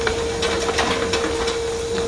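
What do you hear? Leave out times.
A steady mid-pitched electrical hum, under faint rustling and a few light knocks from a cloth wiping a plastic sheet and being set down.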